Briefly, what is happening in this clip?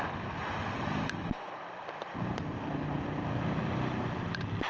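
Small engines of 6x6 amphibious ATVs running and driving, in a series of cut-together shots.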